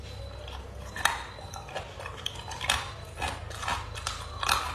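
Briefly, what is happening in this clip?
Hard ice being bitten and crunched close to the microphone.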